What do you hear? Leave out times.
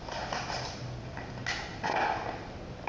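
A homemade cardboard toy rifle being worked by hand: cardboard parts rubbing and scraping, with a few sharp clacks.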